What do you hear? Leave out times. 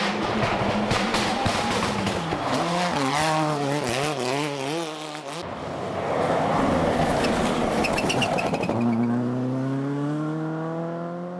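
Turbocharged four-cylinder World Rally Cars at full throttle on tarmac stages. The engines rev hard and shift through the gears, their pitch climbing and dropping as each car passes close by. Several separate passes are cut together.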